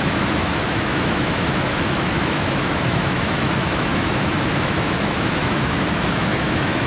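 Steady, even rushing of running water, with no clicks or changes.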